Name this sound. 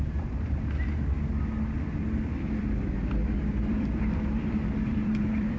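engine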